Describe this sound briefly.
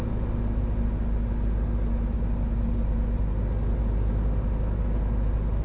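Scania R500 truck's diesel engine running steadily while cruising, heard from inside the cab: a deep, even rumble with several steady hums and road and tyre noise underneath.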